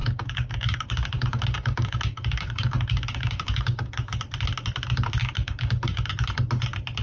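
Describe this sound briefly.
Continuous fast typing on a CannonKeys Rekt1800 full-size mechanical keyboard fitted with lubed Gateron Ink Black V2 linear switches and PBT keycaps, a dense run of keystrokes with a few short breaks.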